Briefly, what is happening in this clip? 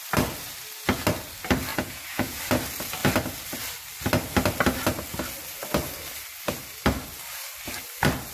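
Spiced clam meat sizzling in a nonstick frying pan as it dry-fries.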